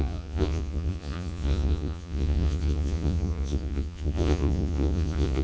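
Commencal Meta Power SX electric mountain bike riding a bumpy dirt trail: a steady low rolling rumble with many irregular rattles and knocks from the bike over the bumps, getting louder about one and a half seconds in.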